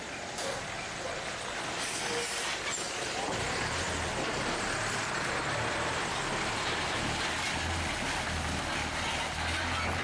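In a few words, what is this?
bus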